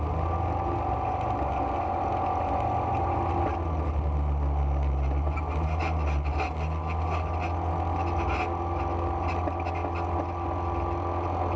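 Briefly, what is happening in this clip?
ATV engine running steadily while riding on a dirt road, with heavy low rumble from the ride.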